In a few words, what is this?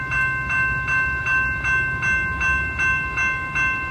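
crossing bell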